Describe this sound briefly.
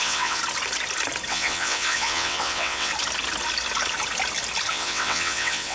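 Mountain valley stream flowing: a steady rush of water with many small splashes and trickles throughout.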